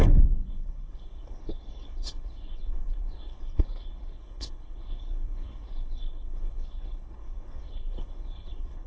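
A car door slams shut with one loud thud less than half a second in. Then small birds chirp and twitter in quick repeated phrases for several seconds over a low, steady background.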